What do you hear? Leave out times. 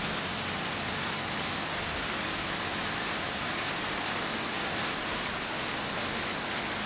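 Waterfall: falling water rushing steadily.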